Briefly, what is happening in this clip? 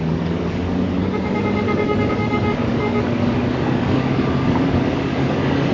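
A low-powered small car's engine pulling uphill, its pitch rising through each gear and dropping back at the shifts, heard from inside the cabin. The tyres add a steady rumble over the cobblestones.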